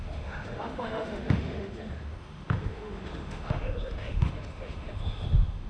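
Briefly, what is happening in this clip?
A basketball bouncing on an asphalt court.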